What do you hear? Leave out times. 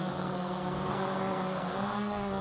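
Blade 350 QX quadcopter's four electric motors and propellers, heard from the camera on board in flight: a loud, steady buzzing hum whose pitch rises and falls several times as the throttle changes.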